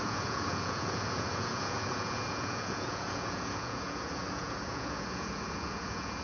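Coach diesel engine idling steadily, a low even rumble with a faint high whine over it.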